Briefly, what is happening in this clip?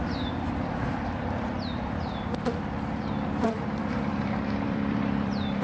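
Honeybees from an opened nuc and hive buzzing in a dense, steady hum. Short high falling chirps repeat in the background, and a few light knocks come from frames being handled.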